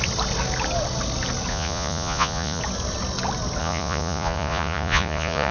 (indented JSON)
{
  "title": "冬山河青龍岸, Yilan County - River Sound",
  "date": "2014-07-29 10:20:00",
  "description": "River Sound, Traffic Sound, Opposite the tourist area of sound, Birdsong sound, Cicadas sound, Hot weather\nZoom H6 MS+ Rode NT4",
  "latitude": "24.67",
  "longitude": "121.81",
  "timezone": "Asia/Taipei"
}